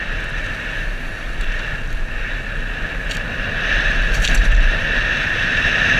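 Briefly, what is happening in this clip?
Downhill mountain bike descending a dirt forest trail, heard from a helmet camera: wind rushing over the helmet and microphone along with the rattle of the bike and tyres on the dirt.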